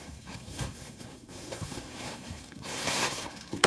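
Rustling and shuffling noise, louder about three seconds in, with one sharp knock just before the end.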